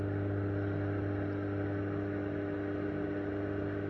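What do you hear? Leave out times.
Steady hum of aquarium equipment with the hiss of air bubbles rising from a bubble curtain, heard through an underwater microphone in the tank.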